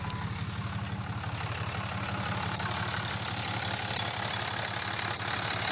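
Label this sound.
diesel truck engine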